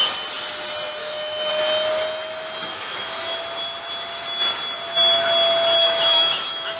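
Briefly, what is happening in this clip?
Whine of a Dynam Me 262 RC jet's electric ducted fans in flight overhead.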